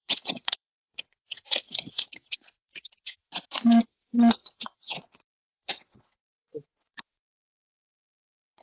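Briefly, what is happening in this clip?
Sleeved trading cards being shuffled by hand.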